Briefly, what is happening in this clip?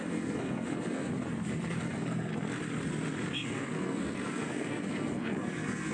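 Motorcycle engine running under way, its pitch drifting up and down as the speed changes, over steady wind and road noise.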